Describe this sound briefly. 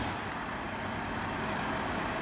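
Fire engine's engine running with a steady rumble.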